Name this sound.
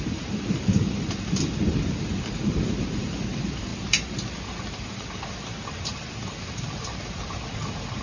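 thunder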